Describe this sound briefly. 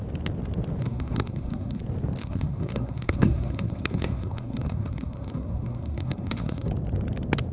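A fire burning: a steady low rushing noise with irregular sharp crackles throughout and a few louder pops.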